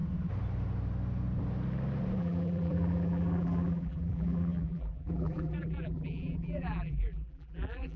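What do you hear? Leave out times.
An off-road truck's engine runs steadily at low revs while driving and towing a loaded trailer. The sound changes abruptly a few times.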